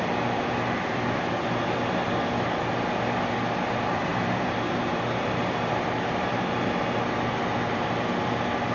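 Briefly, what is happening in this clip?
Industrial compressor running steadily: a constant low mechanical hum with a dense rushing noise over it, unchanging throughout.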